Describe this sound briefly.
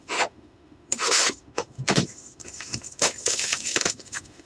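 Cardboard card boxes being handled on a table with a few knocks and clicks.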